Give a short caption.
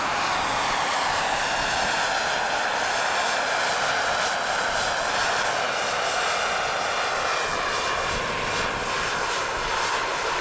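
Radio-controlled scale Bell 47G-3B-1 model helicopter in flight: a steady whine of motor and rotors that sweeps up and down in pitch several times as it manoeuvres.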